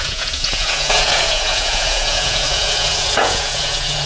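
Hot-oil tempering of mustard seeds, urad dal, cumin, dried red chillies and curry leaves sizzling in a small tempering ladle and as it is poured into cooked dal, flaring louder about a second in. A single sharp tap near the end.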